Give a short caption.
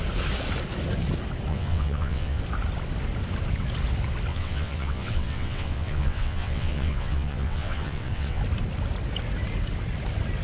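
Wind rumbling steadily on the microphone, with choppy lake water washing against the pier wall underneath.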